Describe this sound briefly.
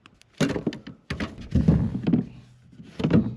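Irregular thunks and rustling knocks of gear being handled in a truck bed.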